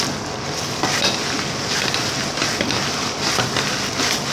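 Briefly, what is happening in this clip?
Gloved hands kneading minced pork mixture in a stainless steel bowl: wet squishing and crinkling of thin plastic gloves, with irregular sharp clicks.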